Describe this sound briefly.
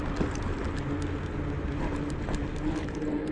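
Joyor Y6S electric scooter ridden over a sandy, bumpy forest track: the motor whines in pitch that rises and falls with speed, over tyre and frame rattle.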